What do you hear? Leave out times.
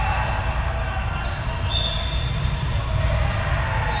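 Ambience of a large indoor volleyball gym between rallies.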